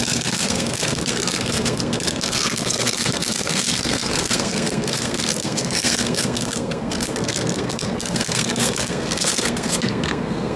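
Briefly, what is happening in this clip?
Foil wrapper of a hazelnut milk chocolate bar crinkling and tearing as it is pulled open by hand, with irregular crackling throughout.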